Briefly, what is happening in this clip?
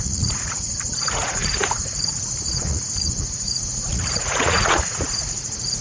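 Small waves lapping on a lake shore.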